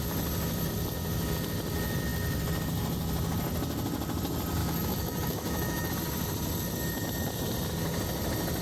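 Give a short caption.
Helicopter engine and rotor running steadily in cruising flight, heard from on board: a constant, unbroken drone with a steady low hum.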